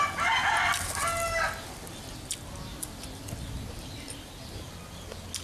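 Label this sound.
rooster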